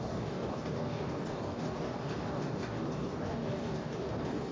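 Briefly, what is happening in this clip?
Cab noise of an SNCF Z 5300 electric multiple unit running along the line: a steady rumble of wheels on rail with scattered faint clicks.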